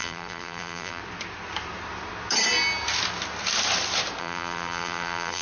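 A metal-handled spatula is set down into a stainless steel mixing bowl with one loud clank and a brief metallic ring about two seconds in, then a few lighter clatters as it settles. A small tap comes just before, as it works in the springform pan.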